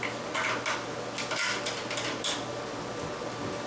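Small plastic clicks and rattles of a GoPro mount and extender arm being fitted and screwed together on a motorcycle helmet: a handful of short ticks, the loudest about one and a half seconds in, over a steady low hum.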